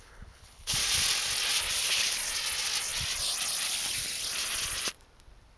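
Keller Feuerkreisel ground spinner firework catching about a second in and spinning with a loud, even hiss of spraying sparks. The hiss cuts off suddenly after about four seconds as the spinner burns out.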